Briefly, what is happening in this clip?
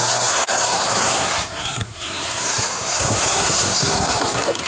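Electric RC touring car (HSP Flying Fish with a brushed 540 motor) driving across the lot, its motor whine rising and falling with the throttle as it passes nearer and farther. Wind noise on the microphone runs under it.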